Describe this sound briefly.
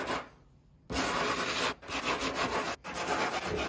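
Hand sanding block with sandpaper scrubbed back and forth over the epoxy and carbon skin of a windsurf board's nose. It comes in three runs of quick strokes with short pauses between. The damaged area is being sanded into a shallow V and feathered out to an even edge, ready to take layers of fiberglass.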